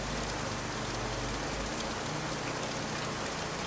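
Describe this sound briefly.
Steady rain falling on a pond and wet concrete, with a thin stream of water running down into the pond.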